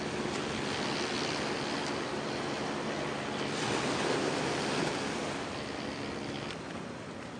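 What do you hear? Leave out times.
Small waves washing onto a sandy shore, an even wash of surf.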